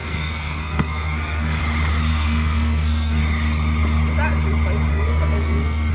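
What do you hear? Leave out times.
A steady low mechanical hum, with faint voices of people talking in the background.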